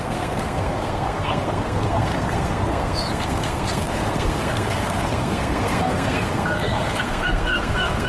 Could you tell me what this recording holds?
Content warning
I recorded it in South Queensferry under the bridge near the Forth Railway Bridge, Scotland. On recording, you can hear traffic on the road and gulls and sounds from there. Conversations.
car, cars, conversations, field-recording, road, seagulls, street